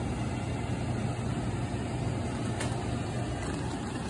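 Steady low mechanical hum with an airy rushing noise over it, and a few faint clicks.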